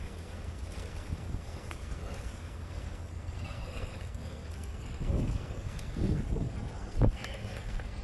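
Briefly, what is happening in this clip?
Wind rushing over the microphone of a handlebar-mounted camera as a mountain bike rolls down a rocky dirt trail, with a steady tyre rumble.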